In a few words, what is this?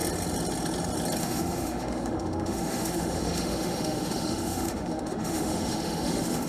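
drill press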